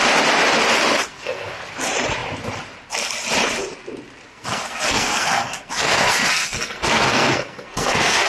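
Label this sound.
paper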